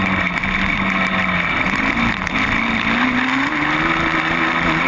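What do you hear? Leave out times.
Quad bike engine running as it is ridden, its pitch rising and falling again and again as the throttle is opened and eased off.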